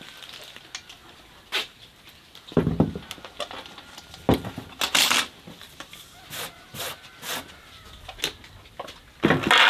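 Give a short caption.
Metal bucket and aluminium basin clinking and knocking on a wooden table as rose hips are handled.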